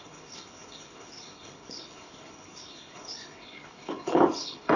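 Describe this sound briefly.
Eggs cracked one after another against a bowl's rim.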